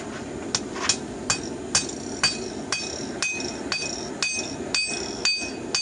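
Hand hammer striking glowing rebar against a hatchet blade on a steel anvil, about two blows a second, in an attempt to forge-weld the rebar handle into the slotted blade. From about two and a half seconds in, the blows ring out sharply.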